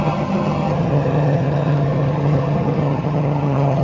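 Dual-sport motorcycle engine running while riding. About a second in the engine note drops suddenly, then sinks slowly and picks up a little near the end.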